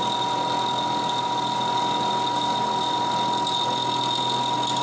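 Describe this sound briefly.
CNC milling machine thread-milling a four-start worm gear under flood coolant: the spindle runs with a steady high whine while the cutter cuts and the coolant sprays.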